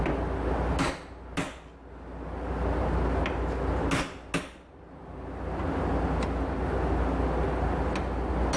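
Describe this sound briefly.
Hammer blows on the steel of a bush hog driveshaft, struck to knock a damaged groove back into shape. There are three pairs of sharp metallic strikes.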